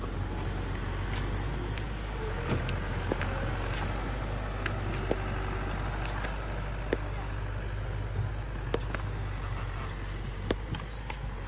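Bulldozer's diesel engine running steadily under load, with scattered sharp clanks and clicks from the tracks and stones while it pushes dirt.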